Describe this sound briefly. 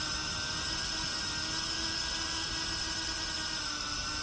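Brushless motors and propellers of a BetaFPV Pavo360 cinewhoop drone whining steadily in flight, close to the microphone on the drone itself, with a steady high whine above. The pitch dips and rises briefly a few times as the throttle changes.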